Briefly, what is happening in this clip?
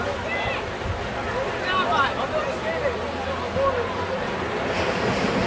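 Surf breaking and washing in the shallows, a loud, steady rush of water.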